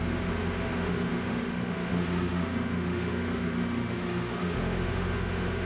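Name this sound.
outboard motor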